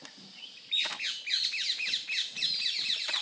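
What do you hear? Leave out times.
Birds calling.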